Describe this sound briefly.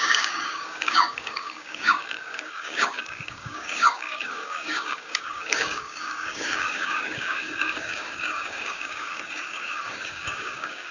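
Fishing reel being cranked to retrieve line.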